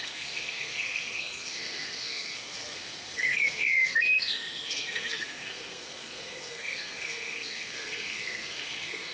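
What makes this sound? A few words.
bird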